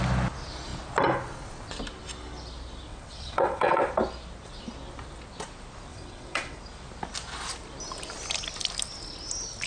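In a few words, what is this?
food handling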